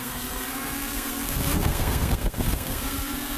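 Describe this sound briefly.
Multicopter's electric motors and propellers whining steadily, heard from the copter's own camera.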